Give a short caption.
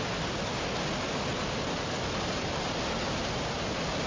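Dettifoss waterfall's thunderous roar, a loud, steady rushing of a huge volume of glacial river water plunging over the brink and churning at its foot.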